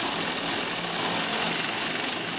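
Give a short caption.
Sewing machine running as it stitches a seam in fabric, sewing in long stretches with short pauses.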